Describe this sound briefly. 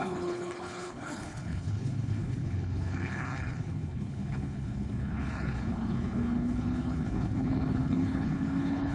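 Improved Production sedan race car engines accelerating hard past the fence one after another, each engine note climbing in pitch and dropping at gear changes.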